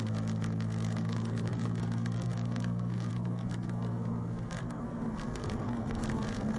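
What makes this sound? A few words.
car engine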